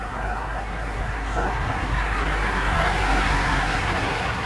Soundscapes > Nature
Distant Church Bells with Nature/Urban Ambiance
Ambient recording capturing distant church bells ringing softly across a natural soundscape. Recorded on Zoom H4n Pro (stock mics)
rural, church, urban, ambiance, nature, countryside, cars, calm, distant, morning, bells